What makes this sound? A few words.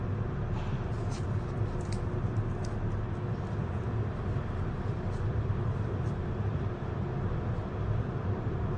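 background rumble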